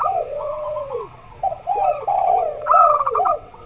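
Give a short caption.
Spotted doves, zebra doves and Barbary doves cooing together in overlapping calls. A steady run of lower, arched coos carries on throughout.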